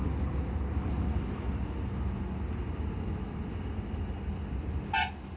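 Steady road and engine rumble of a moving vehicle, heard from on board, with a short vehicle horn toot near the end.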